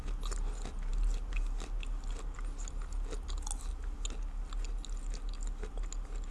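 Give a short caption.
Close-up chewing and crunching of a mouthful of soaked edible clay, with many small crisp crackles as the wet chunks are bitten and ground.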